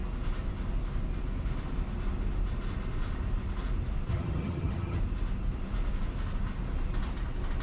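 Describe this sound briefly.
Steady low rumble of the ferry Sunflower Furano's engines and machinery, heard inside the ship as a constant deep drone.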